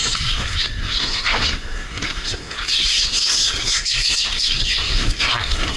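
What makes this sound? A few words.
birds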